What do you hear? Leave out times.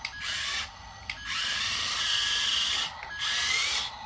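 Small electric motors of a toy RC dump truck whirring in several short bursts.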